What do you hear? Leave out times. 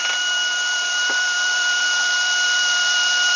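Heat gun running, a steady rush of blown air with a thin high motor whine, shrinking heat-shrink tubing over a capacitor bank's leads.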